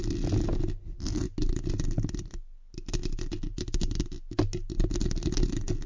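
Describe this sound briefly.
Long acrylic fingernails scratching and rubbing directly on the bare metal mesh grille of a Blue Yeti microphone. It is a dense, continuous scratchy rumble with a heavy low end, broken by a few short silences where the hands lift off.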